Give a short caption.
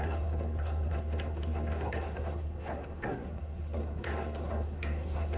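A work glove and a white plastic slip nut on a sink drain tailpiece being turned by hand: faint, irregular clicking and rubbing over a steady low hum.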